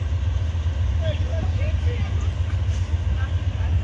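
Low, steady rumble of distant engines, with a few faint chirps over it about a second in.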